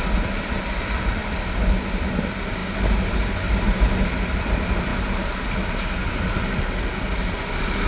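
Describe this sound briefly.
Motorcycle engine running at low riding speed in slow traffic, with a steady low rumble.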